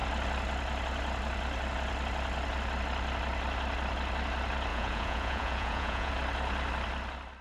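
Kenworth T800 dump truck's diesel engine idling, a steady deep rumble that fades out near the end.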